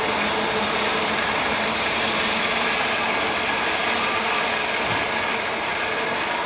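Steady, even background noise with a faint low hum, like a distant running machine or traffic.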